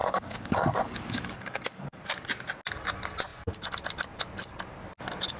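Sharp plastic clicks and snips as keycaps are cut off a plastic sprue with scissors and clicked into a small keyboard-style number plate, irregular, with a quick run of clicks about four seconds in.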